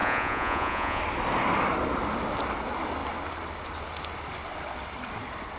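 Kayak paddles dipping and splashing in calm river water: a watery hiss that is loudest for the first two seconds and then eases as the kayaks move off, with a few faint light clicks.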